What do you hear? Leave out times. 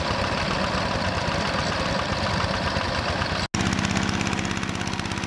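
Single-cylinder Yanmar diesel engine of a G1000 hand tractor running steadily with a rapid, even knocking beat. Steam or smoke is rising from the engine just after it was topped up with cooling water.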